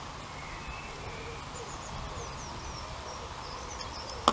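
Outdoor ambience: a steady low wind rumble with small birds chirping faintly. Near the end comes a brief, sharp double knock or rustle close to the microphone.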